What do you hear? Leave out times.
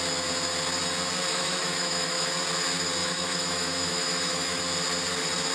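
Octocopter's eight electric motors and propellers whining steadily, heard up close from on board.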